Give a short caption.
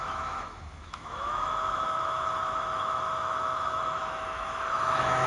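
Electric Gatling bubble gun's small motor and fan whirring with a steady whine.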